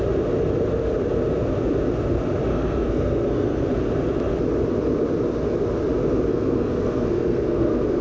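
Steady in-flight cabin noise inside a KC-135 Stratotanker: an even rush of engines and airflow with a low drone, unchanging throughout.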